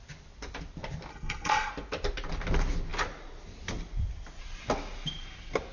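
An interior door being unlatched and swung open: a run of clicks and knocks, the sharpest just under one and a half seconds in, with another sharp knock about four and a half seconds in.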